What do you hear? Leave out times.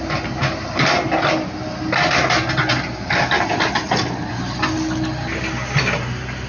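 Komatsu PC70 excavator running steadily while its bucket digs and scrapes through crunchy sandy soil and dead palm fronds. Irregular metallic clanks and scrapes ride over the engine hum.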